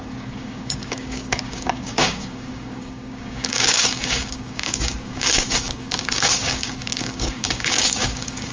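Pink bead-filled slime being handled: a few sharp pops and clicks as a knife cuts through it, then dense crackling and crunching in bursts about once a second as hands squeeze and knead the beads, starting about three seconds in.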